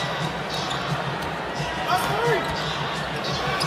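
A basketball being dribbled on a hardwood court over a steady hum of arena crowd noise. A single voice briefly calls out about two and a half seconds in.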